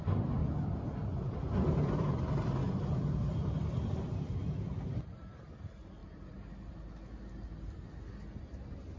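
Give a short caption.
Stryker eight-wheeled armoured vehicle's diesel engine running as it drives down a cargo ship's steel ramp.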